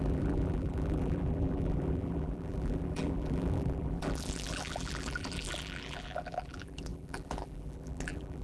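A sharp click as a stove knob is turned, then a couple of seconds of water splashing, and a few light metal clinks near the end as a spoon lowers an egg into a pot of water.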